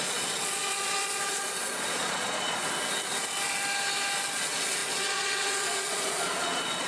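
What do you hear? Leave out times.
CNC router's 9 kW HSD spindle running and cutting.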